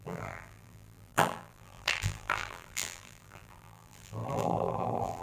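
Ping pong ball landing with a sharp click and bouncing about four more times on the beer pong table. A man's voice follows near the end.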